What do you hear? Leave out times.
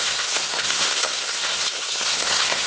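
Two whole fish deep-frying in hot oil in a wok: a steady sizzling hiss thick with small pops and crackles.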